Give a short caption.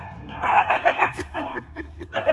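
Dog barking and yipping in several bursts.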